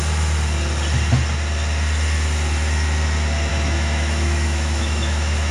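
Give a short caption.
Compact diesel work-machine engine running steadily, with a few short knocks and clunks over it.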